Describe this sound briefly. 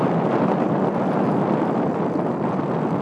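Steady road and wind noise of a car driving along, an even rush that holds the same level throughout.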